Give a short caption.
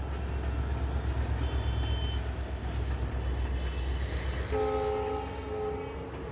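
A WDP4D diesel-electric locomotive passes at speed.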